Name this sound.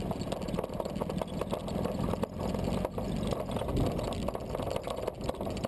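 jeep engine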